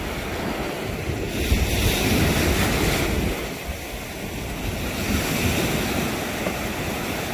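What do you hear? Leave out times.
Small waves breaking and washing up a sandy beach.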